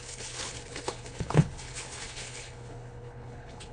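Plastic shrink wrap crinkling and tearing as it is stripped off a trading-card hobby box, with a couple of light knocks from handling the box; the crinkling dies down about three seconds in.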